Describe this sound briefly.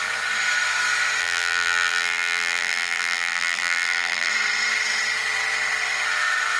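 Small bench belt sander running on a coarse belt, grinding a steel drawknife blade: a steady motor hum under a harsh grinding hiss.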